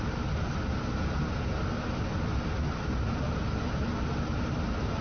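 Steady low rumble of a city bus's engine idling, heard inside the passenger cabin while the bus stands still.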